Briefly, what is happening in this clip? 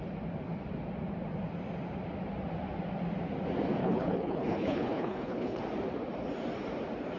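A Nagoya subway 2000 series train approaching through the tunnel.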